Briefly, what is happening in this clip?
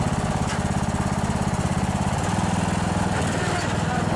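Troy-Bilt riding mower's 17.5 hp Briggs & Stratton engine running steadily.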